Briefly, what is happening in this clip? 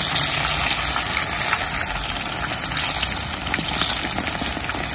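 Battered banana pieces deep-frying in a pan of hot oil: a steady sizzling hiss.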